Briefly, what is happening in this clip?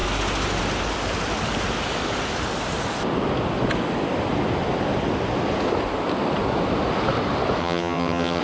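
Mountain stream rushing over boulders in small cascades: a steady, loud rush of whitewater.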